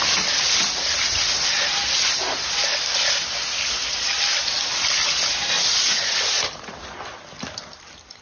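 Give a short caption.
Garden-hose spray nozzle hissing as it sprays water onto a car's alloy wheel and tyre.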